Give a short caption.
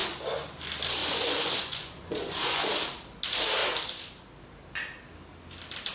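Handling and working sounds of painting tools: short taps, knocks and scrapes.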